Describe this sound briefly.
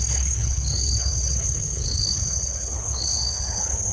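Countryside ambience dominated by a steady high insect drone.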